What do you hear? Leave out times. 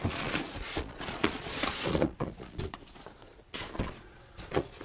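Cardboard shipping box being opened by hand: flaps pulled and bent back, cardboard scraping and rustling, with irregular knocks as a boxed item inside is shifted and lifted out.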